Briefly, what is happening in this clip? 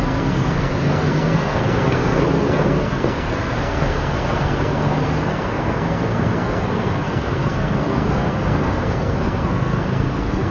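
Street traffic: the engine hum of passing vehicles over a steady rumble of road noise, swelling and easing as vehicles go by.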